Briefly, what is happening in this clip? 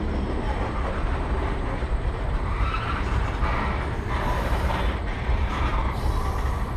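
Freight train gondola cars rolling past close by, their wheels rumbling steadily over the rails.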